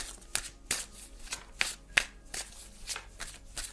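A tarot deck being shuffled by hand: a quick, uneven run of card clicks and slaps.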